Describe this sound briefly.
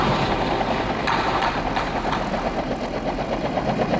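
Combat sound: a helicopter's rotor and engine running steadily under rapid machine-gun and rifle fire.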